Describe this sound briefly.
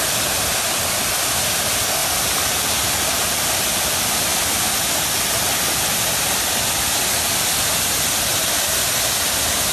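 Fountain jets spraying up and splashing down into a large reflecting pool: a steady rush of falling water.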